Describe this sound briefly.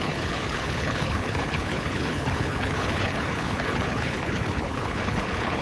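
Yamaha Grizzly 700 ATV running at a steady trail-riding speed: its engine runs evenly under a steady rush of wind and tyres on a dirt track.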